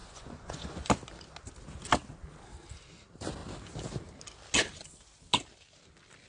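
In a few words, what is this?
knocking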